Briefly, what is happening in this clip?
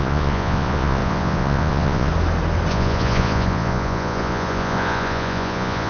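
Steady rush of a high, fast river.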